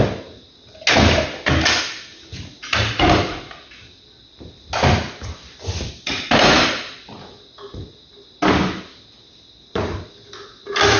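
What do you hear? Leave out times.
Handheld power tools being set down and slotted into holders on a steel tool table: a string of separate clunks and knocks of metal and plastic on metal, some with a short ring. A faint steady high whine runs underneath.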